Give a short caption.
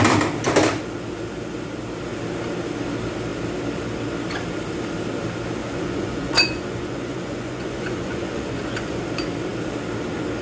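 Metal clinking and clattering of hand tools and parts as the underdrive piston's retainer spring is pried out of an automatic transmission case, over a steady hum.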